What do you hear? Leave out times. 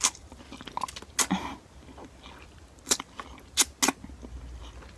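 A person slurping and chewing soft instant ramen noodles close to the microphone.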